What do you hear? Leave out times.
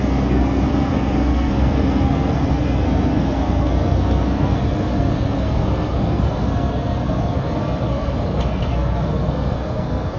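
Heavy diesel engine of a Holmer Terra Variant 600 beet transporter running steadily as it drives across the field.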